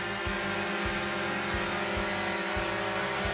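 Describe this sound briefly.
DJI Mavic Pro quadcopter hovering indoors: its four propellers make a steady buzzing whine of several tones together.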